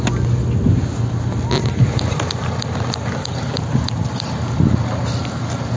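Car engine running at low speed, heard inside the cabin as a steady low hum, with a run of about eight sharp, evenly spaced ticks, about three a second, in the middle.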